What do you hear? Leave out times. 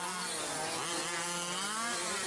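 Small two-stroke petrol engines of 1/5-scale RC cars racing, revving up and dropping back again and again as they speed up and brake around the track.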